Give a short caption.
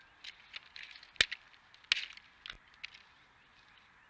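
Bald eagles working sticks in their nest.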